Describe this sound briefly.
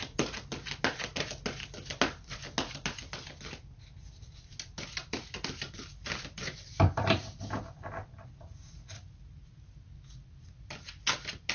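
A tarot deck (The Good Tarot) being shuffled overhand, cards slid off in small packets from one hand to the other in a run of quick, soft flicks and rustles.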